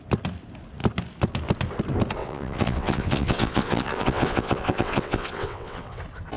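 Paintball markers firing: a fast, irregular string of sharp pops, thickest in the middle, several shots a second.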